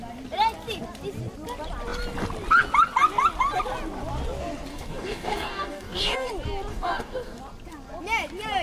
Children playing and swimming in the small port of the Island of Rava, Croatia